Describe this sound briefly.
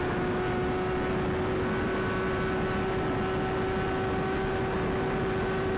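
Inline-four sport bike engine running at highway speed under heavy wind rush, heard from the rider's seat.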